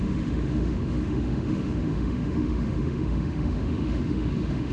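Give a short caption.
Steady low machine rumble.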